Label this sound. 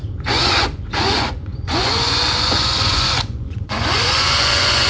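power drill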